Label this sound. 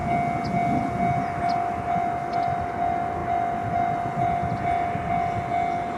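crossing bell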